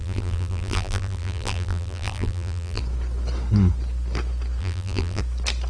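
Close-miked chewing of crisp fried food, with scattered crunches and wet clicks of the mouth. About three and a half seconds in, a brief low 'mm' from the eater is the loudest sound.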